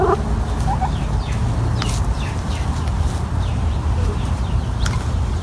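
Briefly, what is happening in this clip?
Backyard hens clucking while pecking at a hanging head of broccoli, with sharp pecking taps now and then.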